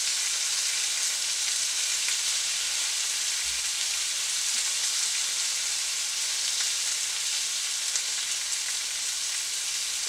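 Flour-coated beef tips searing in hot oil and butter in a skillet: a steady, dense sizzle, with light clicks as the pieces are turned over.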